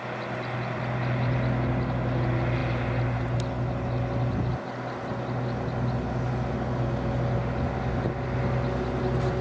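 Diesel engine of heavy road-construction machinery running steadily under work, with a brief dip in the sound about four and a half seconds in.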